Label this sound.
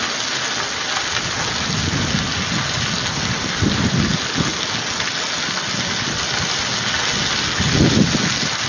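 frying meat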